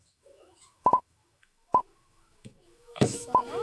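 Short, sharp, pitched pops: two in quick succession about a second in and a third a little before two seconds. Near the end come a clutter of clicks and steady tones.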